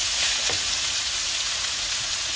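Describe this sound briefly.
Shredded cabbage, carrot and capsicum sizzling in hot oil in a nonstick wok as they are stir-fried with a spatula.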